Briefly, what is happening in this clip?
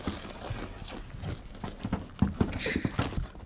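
Goats nuzzling and nibbling at a treat through gaps in a wooden fence, close to the microphone: a jumble of rustling, scraping and soft knocks.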